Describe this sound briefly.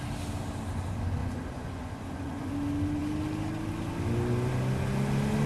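In-cabin sound of a 2022 VW Golf R's turbocharged 2.0-litre four-cylinder on track.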